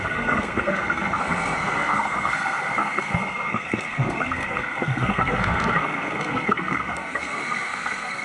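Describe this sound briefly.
Underwater sound recorded through a dive camera's housing.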